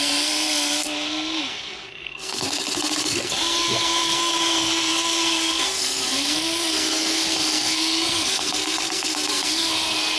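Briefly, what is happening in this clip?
Small electric motor of a remote-control toy vehicle whining steadily, its pitch wavering as it runs.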